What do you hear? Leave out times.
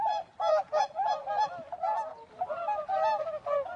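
Swans honking.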